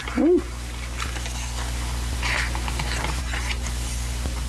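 Pages of an album photo book being turned by hand, with soft paper rustles and light taps. About half a second in there is a brief, louder pitched sound that rises and falls.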